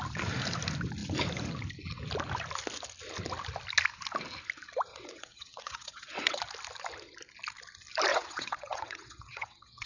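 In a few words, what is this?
water splashing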